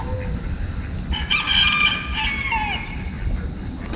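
A rooster crowing once, about a second and a half long, starting about one and a half seconds in and trailing off at the end.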